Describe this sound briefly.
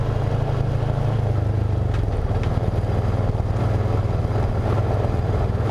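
ATV engine running steadily while riding along a dirt trail, its drone shifting slightly in pitch a few times as the throttle changes.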